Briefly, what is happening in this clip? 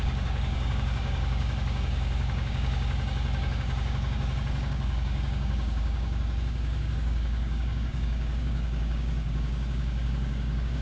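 2013 Harley-Davidson FLHTP's air-cooled V-twin engine idling steadily.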